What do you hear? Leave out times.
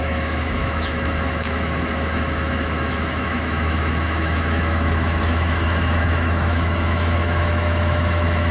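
Diesel air heater running, a steady fan hum with a whine.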